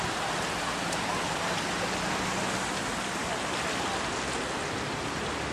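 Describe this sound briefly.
Floodwater rushing fast past a bridge: a steady, even rush of swollen creek water.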